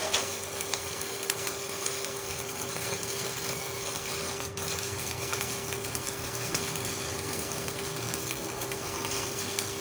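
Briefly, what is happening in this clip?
Stick-welding arc from an Evrolux IWM190 inverter welder burning an LB basic-coated (low-hydrogen) electrode in the overhead position.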